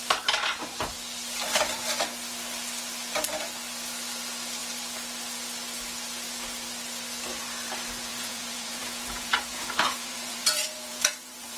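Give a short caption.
Diced onions sizzling in melted butter in a stainless steel skillet, stirred with a fork that scrapes and clicks against the pan. The sizzle is loudest just after the onions go in and settles lower as they cook.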